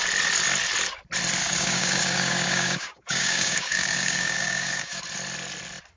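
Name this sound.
demolition hammer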